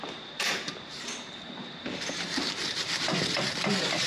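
Hand brush scrubbing on metal in quick strokes, starting about two seconds in, with a sharp knock just before the end.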